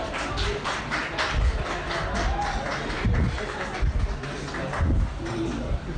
Fidel-Kreuzer-Straße, Bad Wörishofen, Deutschland - Bio StreetFood Markt
A walk around the Bio StreetFood Market/ 10 Years anniversary, Bio Oase
Bayern, Deutschland, 21 May 2022, 12:00